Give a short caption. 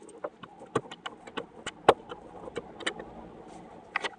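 Rubber brayer worked through tacky block-printing ink in a tray, giving a run of irregular small sticky crackles and light clicks.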